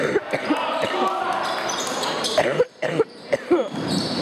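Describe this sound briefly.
Spectators' voices in a gym's echo during a basketball game, with a basketball bouncing on the hardwood floor.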